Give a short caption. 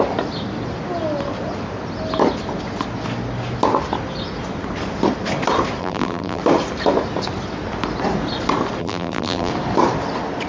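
A tennis rally on a hard court.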